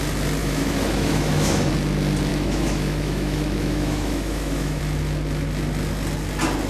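Schindler hydraulic elevator travelling, heard from inside the glass cab: a steady low hum and drone, with a single short knock near the end.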